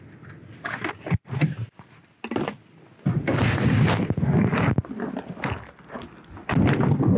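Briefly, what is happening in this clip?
A minivan's driver door unlatching and swinging open, with clicks, knocks and rustling as someone climbs out onto the snow.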